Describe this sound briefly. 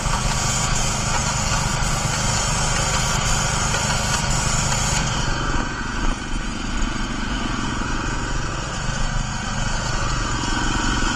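Small gasoline engine of a Graco airless line striper running steadily.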